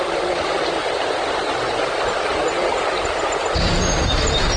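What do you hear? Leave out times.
Water rushing steadily over a shallow, rocky river riffle.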